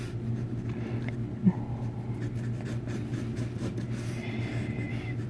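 Wooden graphite pencil sketching lightly on paper: faint, soft scratching strokes, with one short tap a little under one and a half seconds in.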